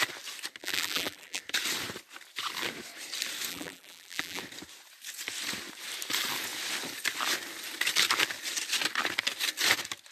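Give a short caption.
Footsteps crunching through deep snow on a steep climb: an irregular, continuous run of short crunches.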